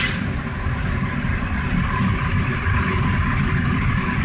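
Steady rumble and hiss of a commercial wok range running on high heat, with a short clatter right at the start.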